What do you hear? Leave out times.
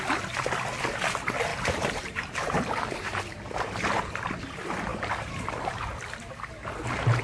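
Feet wading through shallow floodwater, splashing and sloshing with each step in an uneven rhythm.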